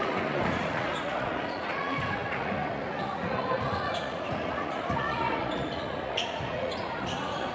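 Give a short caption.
Basketball dribbled on a hardwood gym floor, with repeated sharp bounces, over the steady chatter of a crowd in a large, echoing gymnasium.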